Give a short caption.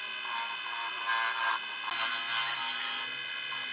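Wood lathe running while a chisel cuts a spinning wooden spindle: a continuous rasping, scraping hiss of the cut over a steady whine.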